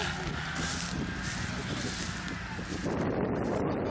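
Off-road 4x4 engine running steadily, with wind rushing over the microphone from about three seconds in.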